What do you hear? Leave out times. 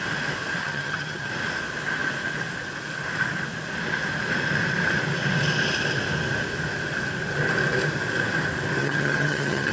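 A hooked red snapper splashing in shallow water over the reef as it is reeled in, with wind on the microphone and a steady high whine underneath.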